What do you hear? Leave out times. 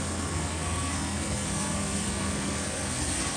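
Steady outdoor city ambience: a low mechanical hum with a faint steady high whine.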